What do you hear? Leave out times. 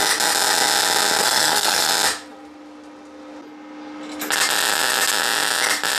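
A wire brush on a power tool scouring an exhaust pipe, cleaning old weld spots down to bare metal for welding.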